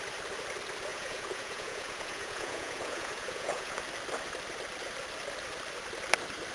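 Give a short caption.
Small garden rockery waterfall, water trickling and splashing down stone steps into pools: a steady, even rush of water, with a few short clicks now and then.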